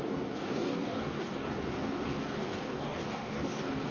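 Whistler gondola cabin moving through a station: a steady mechanical rumble with a low hum and light clatter from the station's rail and drive machinery.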